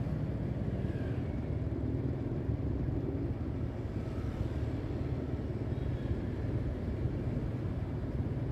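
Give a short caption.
Steady rumble of street traffic and motorbikes, heard while moving along a city road.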